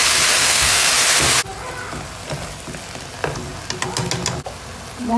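Sliced beef and onion sizzling loudly in a hot oiled frying pan as they are stirred with chopsticks. The sizzle cuts off abruptly about a second in, leaving a much quieter sizzle with a few sharp clicks near the end.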